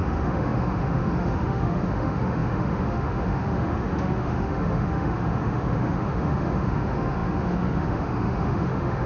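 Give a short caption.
Steady cabin noise of an Airbus A380 in flight: an even, unbroken rush of airflow and engine noise.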